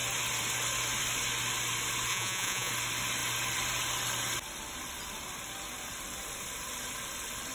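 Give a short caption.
Steady hiss of broth simmering in an enamelled cast-iron Dutch oven on the stove.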